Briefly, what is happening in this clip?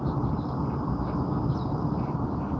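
Small birds chirping in quick series of short high notes, with some falling calls in the latter part, over a steady low background rumble.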